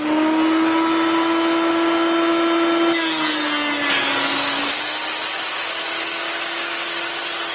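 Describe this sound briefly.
Woodworking power tools, a table saw and a thickness planer, running as eastern red cedar boards are cut and planed to width and thickness. The sound is a steady motor hum whose pitch changes abruptly several times as one tool or cut gives way to the next.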